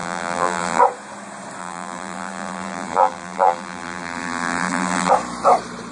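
A chihuahua barking sharply at a passing mail truck: five yaps, one and then two pairs, over the truck's engine and road noise, which swells and fades as it goes by.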